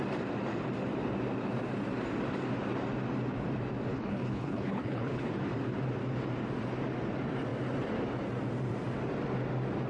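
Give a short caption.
New York City Subway R142 train pulling into an underground station. Its wheels clatter over switches and rail joints as it enters.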